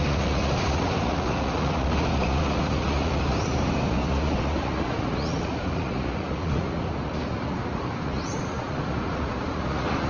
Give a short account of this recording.
APS PARA CAPTAÇÃO E EDIÇÃO DE AUDIO. PODEMOS ESCUTAR ARVORES, VENTOS, CARROS, PASSAROS E AVIÕES.